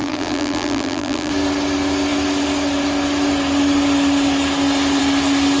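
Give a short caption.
Liebherr 746 crawler dozer running under load as it pushes soil: a steady machine drone with a strong whine held at one pitch.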